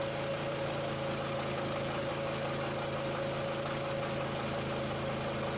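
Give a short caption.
Champion Dual Fuel 3400-watt inverter generator running steadily at a constant speed, a continuous engine hum with a strong mid-pitched tone over it.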